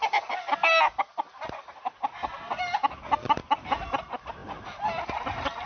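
Chickens clucking, short calls repeating over and over, with one louder, brighter call about half a second in.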